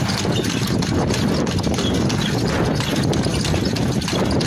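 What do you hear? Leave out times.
A carriage horse's hooves clip-clopping on asphalt as it pulls a horse-drawn carriage, over the steady rumble of the carriage's wheels rolling on the road.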